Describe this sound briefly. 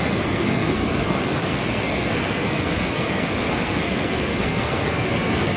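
Steady rushing of river water flowing over rocks.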